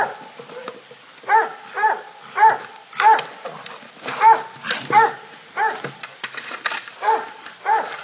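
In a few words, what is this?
dog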